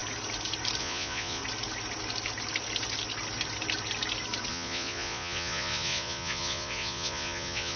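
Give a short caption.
Kohler Embrook 1.28-gallon-per-flush toilet refilling after a flush: water runs steadily into the tank and bowl, with a faint wavering tone from the fill valve.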